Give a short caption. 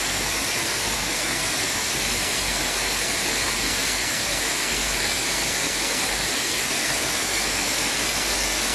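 Shallow stream running fast over a stony bed and riffles, a steady hiss of rushing water.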